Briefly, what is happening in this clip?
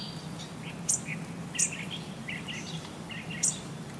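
High chirps and sharp clicks in a repeating loop.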